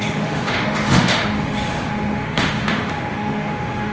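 Light knocks and clicks of sliced nori roll pieces being handled and set on a plate on a wooden counter, over a steady room hum: a soft thump about a second in, then a sharp click and a smaller one a little later.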